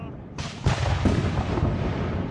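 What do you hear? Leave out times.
Aerial firework shells bursting.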